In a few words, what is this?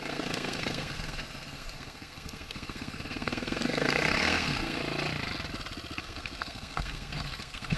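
motorcycle engine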